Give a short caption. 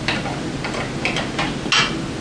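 Cordless drill-driver tightening the screws of a ceiling fan's mounting base. A few faint handling clicks come first.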